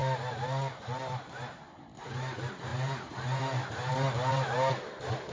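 Leaf blower running, its whine rising and falling again and again, with a brief dip about one and a half seconds in.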